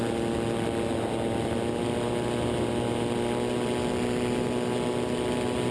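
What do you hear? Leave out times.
Gyroplane's engine and propeller running steadily at cruise power in low flight.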